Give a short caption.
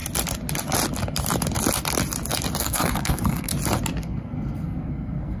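A trading card pack wrapper being torn open and crinkled by hand, in two spells of crackly tearing.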